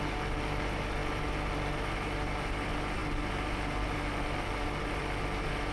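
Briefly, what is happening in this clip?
Homemade 12-volt ice-chest air conditioner running, its fan blowing air through a finned coil while the water pump circulates ice water: a steady whir with a low hum.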